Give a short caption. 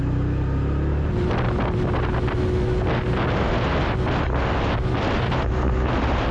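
Motorcycle engine running steadily at low speed.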